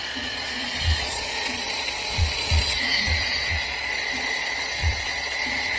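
Oster Model 10 clipper's rotary motor, fitted with a new armature and just oiled, running steadily with a high whine after winding up to speed at the start. A few low knocks from handling come through now and then.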